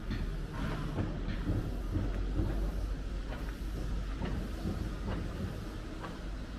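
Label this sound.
footsteps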